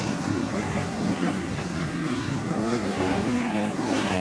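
Several 250cc motocross bikes racing, their engines revving up and down together with the pitch rising and falling over and over as they accelerate, shift and jump.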